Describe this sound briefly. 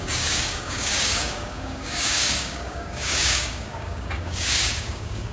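Cattle eating chopped green fodder and straw at a trough.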